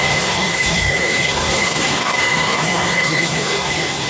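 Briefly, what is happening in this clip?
Dibea X10 Plus cordless stick vacuum running with a steady high motor whine over the rush of suction through a small attachment head.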